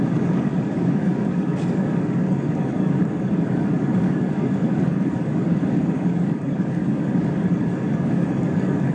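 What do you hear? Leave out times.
Airbus A320's two jet engines at takeoff thrust, heard inside the cabin over the wing during the takeoff roll.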